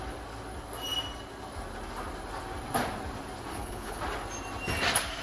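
Metal roller shutter being pulled down: the slats rattle and squeal in their guide rails, with a sharp knock about two and a half seconds in and heavier clatters near the end as it comes down.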